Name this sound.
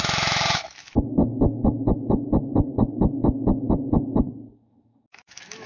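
airsoft gun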